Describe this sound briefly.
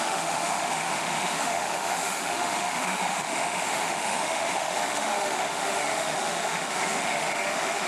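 Engines and propellers of many radio-controlled aerobatic model airplanes running together as they hang nose-up in a hover, blending into one steady, dense drone.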